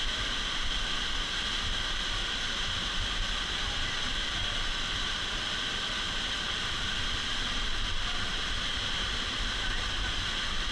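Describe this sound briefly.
Waterfall pouring into a canyon pool, a steady, even rush of water like a hiss.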